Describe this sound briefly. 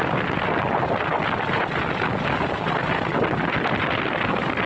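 Wind buffeting the microphone of a moving vehicle, with steady road and engine noise underneath.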